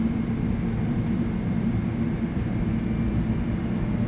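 Tobu 100 series Spacia limited express electric train standing at the platform after its doors close, its onboard equipment giving a steady hum with a low droning tone.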